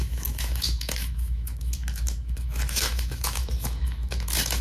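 Clear plastic cellophane sleeve crinkling as fingers handle it and pull it open, in a scatter of small irregular crackles.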